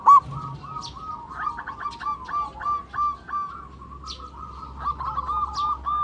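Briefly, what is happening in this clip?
Zebra dove (perkutut) singing.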